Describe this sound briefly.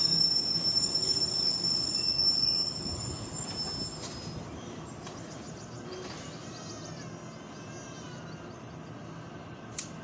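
Passenger train coaches rolling slowly along the track, the wheels clattering over rail joints with a heavy rumble.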